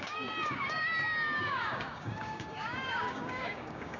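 High-pitched voices shouting across an outdoor soccer field during play: one long, drawn-out call in the first half and a shorter call about three seconds in, over steady outdoor background noise.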